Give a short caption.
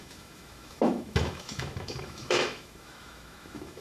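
Handling noises of hard objects being put into and taken out of a canvas bag.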